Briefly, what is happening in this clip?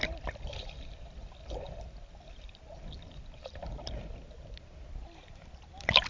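Lake water sloshing and gurgling around a waterproof action camera as it dips under the surface and comes back up, with many sudden splashes over a low rumble.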